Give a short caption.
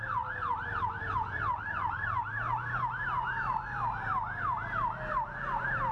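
Emergency sirens from an ambulance escort convoy.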